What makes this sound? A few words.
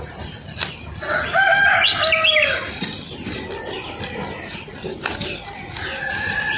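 rooster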